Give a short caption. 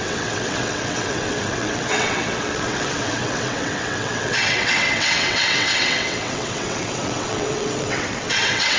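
Oxy-fuel gas torch flame hissing steadily while brazing a copper tube onto a steel pipe.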